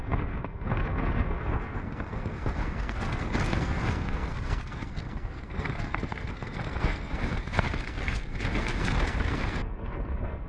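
Storm wind buffeting a small tent from the inside, its fabric flapping and cracking with the gusts while wind rumbles on the microphone.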